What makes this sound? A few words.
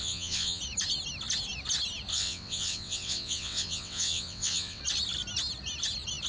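bird chicks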